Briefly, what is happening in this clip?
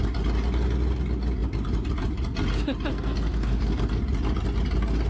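Ford F100 pickup's engine running steadily with a loud, deep exhaust rumble, its exhaust partly taken off.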